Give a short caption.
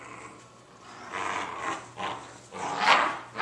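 Border Collie–Staffie cross puppies growling in play while tugging at a toy.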